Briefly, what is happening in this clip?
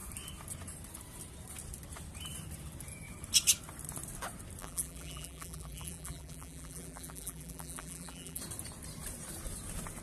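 Budgies pecking and cracking seed in a plastic feed bowl: a running patter of small clicks and taps.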